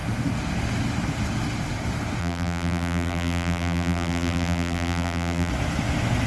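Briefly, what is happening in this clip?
Massey Ferguson combine harvester running while it cuts corn, its engine and machinery droning steadily.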